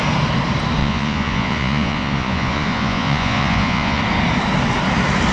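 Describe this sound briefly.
Boeing 767-300 jet engines at approach power as the airliner comes in on final with gear down: a steady engine rumble with a faint whine.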